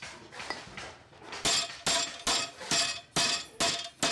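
Hammer blows on the rusty tubular steel frame of an old wheelbarrow near the wheel axle. Lighter, irregular knocks give way after about a second and a half to a steady run of ringing metal strikes, about two to three a second.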